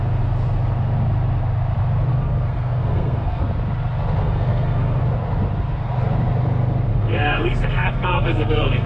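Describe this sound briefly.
A semi-truck's diesel engine and road noise heard from inside the cab while driving: a steady low drone whose pitch shifts only slightly.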